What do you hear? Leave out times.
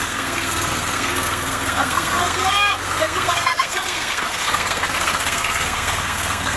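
Swaraj tractor's diesel engine running steadily with a constant low hum while it pulls a trailer loaded with straw.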